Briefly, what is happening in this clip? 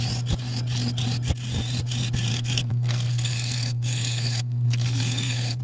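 Nova 3000 wood lathe running with a steady hum while a turning tool hollows the inside of a spinning acacia bowl, the cut scraping and crackling.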